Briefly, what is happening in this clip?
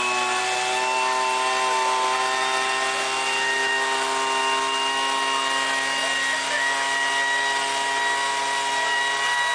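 Handheld leaf blower running steadily at a nearly constant pitch.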